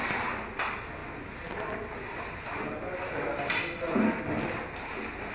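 Scraping and rubbing on wood in uneven strokes, from work by hand on the underside of a model railway's wooden baseboard, with a sharp click about half a second in.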